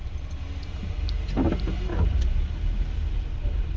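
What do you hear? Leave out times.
Low road and engine rumble heard inside a moving car.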